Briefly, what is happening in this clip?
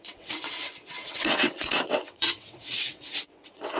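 Kitchenware clattering while food is dished up: metal tongs, a frying pan and a china plate knocking and clinking in irregular bursts.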